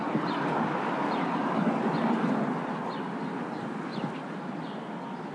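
Steady traffic noise from the George Washington Bridge, with several short, high bird chirps over it, mostly in the second half.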